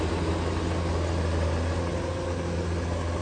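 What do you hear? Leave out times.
Kubota DC105X rice combine harvester running under load as it cuts and threshes rice.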